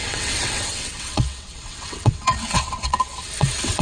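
A handful of light clicks and knocks of small objects being handled, spaced unevenly, over a faint background.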